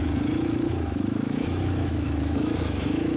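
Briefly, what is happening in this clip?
Dirt bike engine running while riding.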